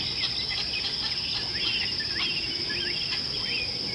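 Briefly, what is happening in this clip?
Outdoor bush ambience: insects trilling in a steady, unbroken high band, with many short bird chirps and calls scattered over it.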